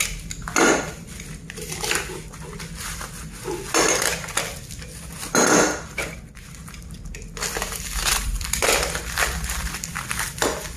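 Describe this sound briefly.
Packaging being cut and torn off a steel motorcycle exhaust header pipe with a box cutter: irregular scraping, ripping and crinkling of tape, cardboard and plastic, broken by sharp clinks and knocks as the metal pipe and cutter hit the tiled floor.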